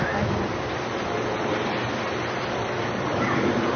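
Steady rushing noise outdoors, with a faint voice briefly near the start and again about three and a half seconds in.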